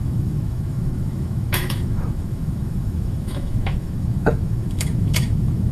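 Low, steady droning hum of a horror film's background soundtrack, with a few short clicks or creaks scattered through it.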